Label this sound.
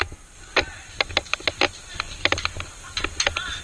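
airsoft gun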